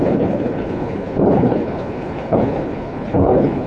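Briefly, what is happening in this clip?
A string of heavy explosions, each a sudden boom dying away in a rumble, about nine in all.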